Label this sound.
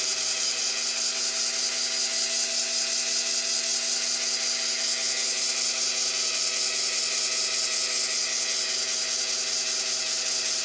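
lathe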